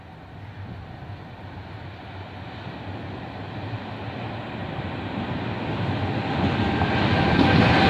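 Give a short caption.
Container freight train approaching and growing steadily louder.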